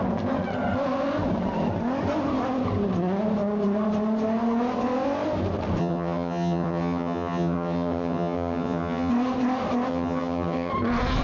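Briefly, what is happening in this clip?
Car engine revving hard, its pitch climbing and dropping again and again, with tyres squealing and skidding as the car drifts or spins its wheels.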